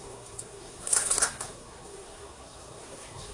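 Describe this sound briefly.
Stick arc welding on a steel C-purlin.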